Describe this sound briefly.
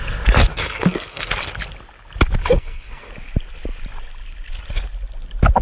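Sea water splashing and gurgling around a body-mounted action camera as a kite foiler wipes out into the water, with a few sharp splashes or knocks.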